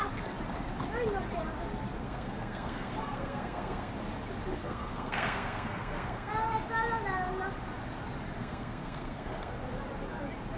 Fountain of the Lions.
It wasn't working this time.
I made this recording on july 25th, 2022, at 2:05 p.m.
I used a Tascam DR-05X with its built-in microphones and a Tascam WS-11 windshield.
Original Recording:
Type: Stereo
No estaba funcionando esta vez.
Esta grabación la hice el 25 de julio 2022 a las 14:05 horas.
Guanajuato, México